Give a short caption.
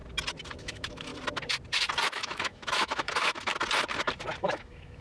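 Steel tool cart panels and loose bolts clattering and scraping during assembly. It is a dense, uneven run of knocks and rattles.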